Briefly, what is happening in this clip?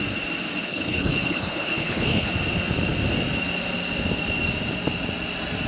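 Fighter jet engines running at taxi power: a steady high-pitched whine over low rumbling that swells and fades.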